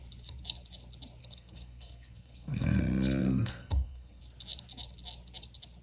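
A man's voice for about a second midway, a brief sound with no words, over faint small clicks of tools being handled and a steady low hum; a sharper click follows just after the voice.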